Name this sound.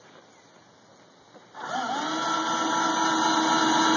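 electric motor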